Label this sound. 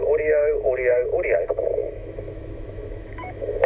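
radio receiver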